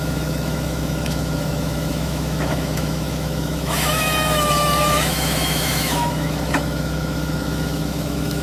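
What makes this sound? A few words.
tree harvester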